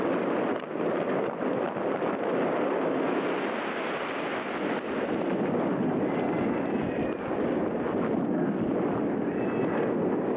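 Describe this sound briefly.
Wind rushing over the microphone outdoors.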